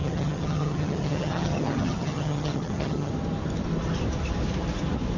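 Vintage wooden tram car of the Sóller tramway running on its street track: a steady rumble of steel wheels on rails, with a few sharp clicks and clanks along the way.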